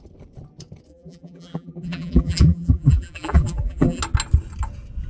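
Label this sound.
bolt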